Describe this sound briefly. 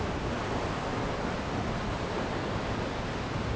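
Waterfall rushing steadily close by: an even, unbroken noise with no distinct events.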